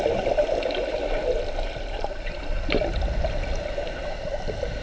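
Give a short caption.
Water heard from just below the surface: continuous muffled sloshing and bubbling around snorkellers.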